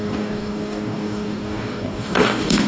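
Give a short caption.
Bread dough being cut with a metal bench scraper and worked by hand on a metal sheet pan and counter.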